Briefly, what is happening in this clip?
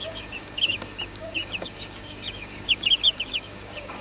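Muscovy ducklings peeping: rapid runs of short, high peeps in bursts, going on almost without pause.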